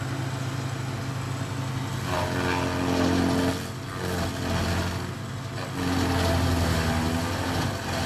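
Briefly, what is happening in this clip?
Tracked stump grinder's engine running hard as its cutting wheel grinds into a tree stump.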